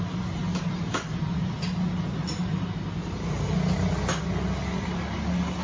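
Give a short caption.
Machine shop ambience: a steady low hum of running machinery, broken by about half a dozen sharp metallic clinks and knocks.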